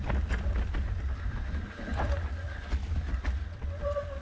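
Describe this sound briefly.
Wind rumbling on the microphone of a mountain bike moving at speed, with the tyres rolling over dry leaves and dirt and the bike rattling and clicking over rocks and roots.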